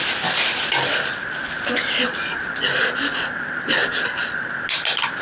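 Black plastic carrier bag rustling and crinkling as it is handled, then the pull tab of a drink can cracking open with two sharp clicks close together near the end.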